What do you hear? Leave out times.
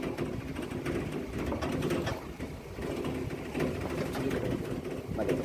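Car engine running steadily at low speed, heard from inside the cabin, with scattered small knocks as the car moves along a rough dirt track.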